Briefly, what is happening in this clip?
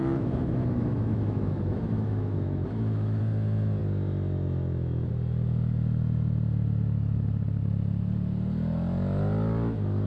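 KTM 1290 Super Duke R's V-twin engine through its stock exhaust.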